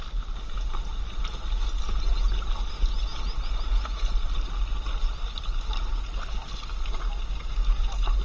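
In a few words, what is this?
kayak paddling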